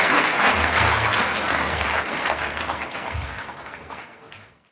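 Audience applauding, the clapping fading away to silence near the end.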